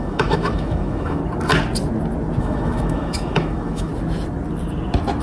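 Scissors snipping loose thread ends off a sewn cotton face mask: a few separate sharp snips, the loudest about one and a half seconds in.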